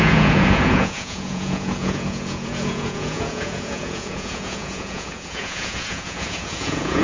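Suzuki Raider 150's single-cylinder four-stroke engine idling, then switched off about a second in, leaving a hiss. Near the end it is started again with a rising rev, a test run with the newly fitted manual cam-chain tensioner.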